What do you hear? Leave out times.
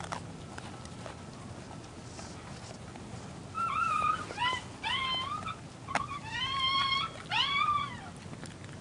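Sled dog whining in high-pitched, wavering cries.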